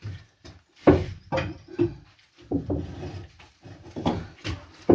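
Heavy ballast slabs knocking and scraping as they are lifted out of a narrowboat's floor and set down, with grunts of effort. There are about half a dozen sharp knocks.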